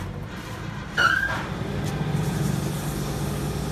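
Workshop sounds: a sharp knock, a short clatter with a brief ringing tone about a second in, then a steady low mechanical hum.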